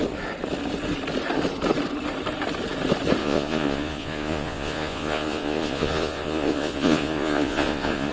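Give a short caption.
Mountain bike riding over rough, rocky dirt singletrack: continuous tyre rumble and trail noise with frequent knocks and rattles from the bike over rocks and bumps, under a steady low drone.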